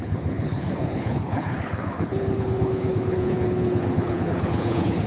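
Wind buffeting the microphone and road noise from a moving vehicle, loud and steady. About two and a half seconds in, a single steady tone joins for some two and a half seconds, sagging slightly in pitch. The sound cuts out abruptly for a moment near the end.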